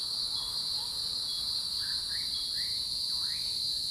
草楠, 埔里鎮桃米里, Nantou County - Early morning
Early morning, Cicadas sound, Bird sounds, Dogs barking
Zoom H2n